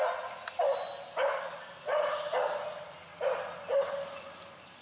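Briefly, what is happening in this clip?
A lone rabbit-hunting dog baying over and over as it runs a rabbit's scent trail.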